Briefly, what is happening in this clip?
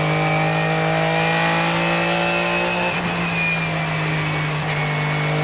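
Porsche 996 GT3 RSR racing engine, a 3.6-litre flat-six, heard from inside the cockpit under hard running on track. The note climbs slowly through long pulls and steps or drops at gear changes, with a high whine that follows the engine speed.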